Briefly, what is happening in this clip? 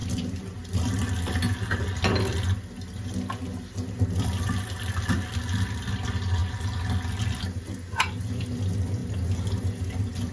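Kitchen tap running into a stainless steel sink as gas-stove burner parts are rinsed under the stream, the water splashing off them steadily, with a few sharp knocks.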